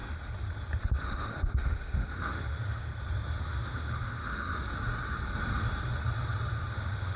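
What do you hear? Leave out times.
Snowboard sliding and scraping over packed, groomed snow, a steady rushing noise on the action camera's microphone.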